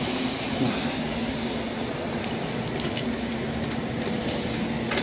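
Steady rumble of road traffic, with a faint low hum. A quick cluster of sharp clicks comes near the end.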